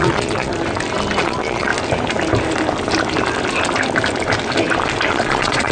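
Fish curry simmering in a pot, bubbling with many small pops, while a ladle scoops and pours the sauce.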